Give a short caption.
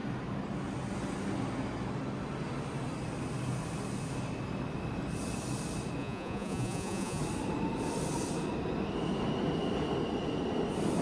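Vintage R33/R36 subway cars running along the track.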